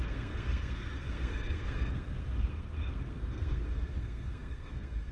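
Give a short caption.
Honda CRF250L single-cylinder dual-sport motorcycle running as the bike slows down, under a heavy, steady low rumble of wind on the microphone.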